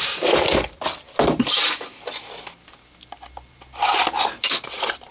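Packaging rustling and parts being handled, in short irregular bursts with a brief lull midway.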